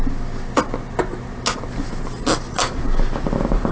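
A handful of faint, sharp clicks, about five spread over two seconds starting near a second in, with light rustling between them.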